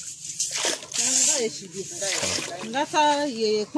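Voices talking, with light splashing and sloshing of muddy water scooped from a hole in the sand with a metal bowl and poured into a plastic basin.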